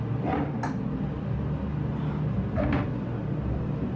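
Kitchen wall-cabinet doors being opened and shut while someone rummages on the shelves: a few sharp knocks and clicks, over a steady low hum.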